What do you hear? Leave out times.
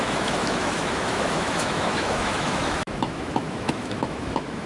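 Wooden pestle pounding spices in a mortar.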